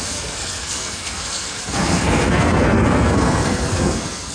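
Steady rain with a loud rumble of thunder that starts suddenly about two seconds in, swells and fades away over about two seconds.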